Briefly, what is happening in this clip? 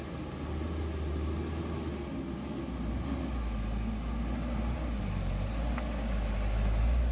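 Diesel engine of a Mitsubishi Fuso Colt Diesel light truck labouring up a steep dirt climb.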